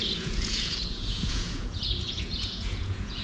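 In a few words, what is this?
outdoor ambience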